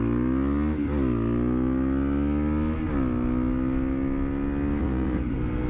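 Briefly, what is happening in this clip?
Motorcycle engine idling with an even pulse.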